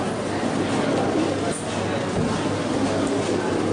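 Busy fish-market hall ambience: a continuous din of background voices over a steady low hum and rumble of machinery.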